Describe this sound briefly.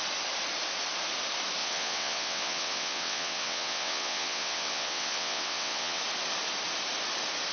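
Waterfall plunging into a rocky pool: a steady, loud, hissy rush of falling water.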